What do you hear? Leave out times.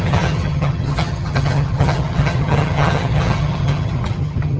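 CPKC freight train's tank cars and covered hoppers rolling past close by.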